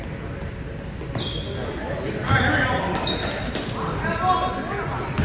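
Basketball game sounds in a gym with a reverberant echo: sneakers squeaking on the hardwood floor in short high chirps, a basketball bouncing, and players' voices calling out, mostly in the second half.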